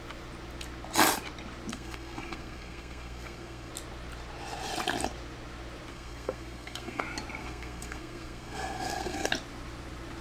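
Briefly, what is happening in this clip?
A person eating from a bowl.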